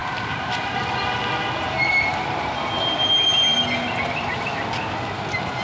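Steady city street and traffic noise, with a few short high-pitched squeals held for under a second each, about two to four seconds in.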